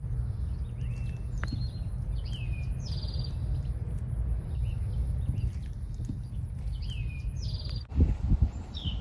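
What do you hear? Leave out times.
Woodland ambience.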